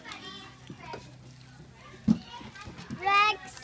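Young children playing, their voices in the background, with a single sharp thump a little past halfway and a child's high-pitched voice rising and falling near the end.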